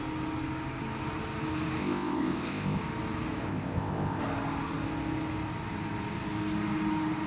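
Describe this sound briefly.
Street traffic: a steady vehicle engine hum.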